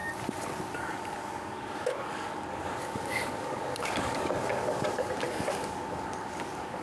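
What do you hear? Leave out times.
Jungheinrich electric forklift driving slowly over cobblestone paving: a steady whine from the electric drive over the rumble and rattle of its wheels on the stones.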